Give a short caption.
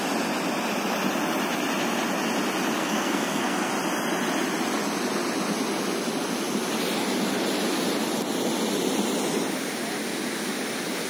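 Steady rush of floodwater pouring down a rocky mountain gully.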